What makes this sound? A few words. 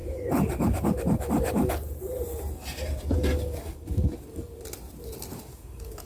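bee smoker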